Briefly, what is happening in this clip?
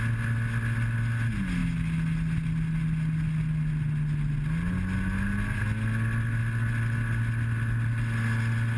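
Yamaha TMAX maxi-scooter's parallel-twin engine running hard at track speed. Its automatic transmission holds the engine at a steady high pitch along the straights, and the pitch dips briefly and climbs back several times as the rider eases off for corners and gets back on the throttle.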